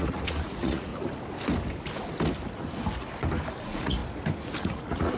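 Kayak paddle strokes in rough ocean water: a splash and knock a little more than once a second.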